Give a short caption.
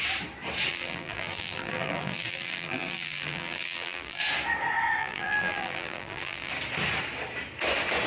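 Copper windings being pulled and scraped out of a dismantled welding machine's transformer.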